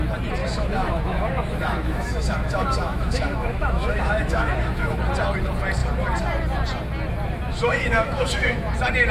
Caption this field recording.
Protest, Sony PCM D50 + Soundman OKM II